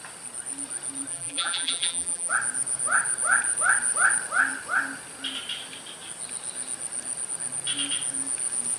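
Swamp wildlife chorus: an insect's high, rapid pulsing trill that pauses midway and starts again, with a run of short rising calls from another animal, about two a second, in the first half.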